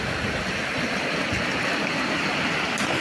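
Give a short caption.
A river flowing in a steady rushing stream, with a few short clicks over it.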